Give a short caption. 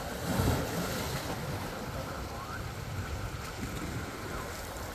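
Wind buffeting the microphone over sea waves washing against boulder rock armour.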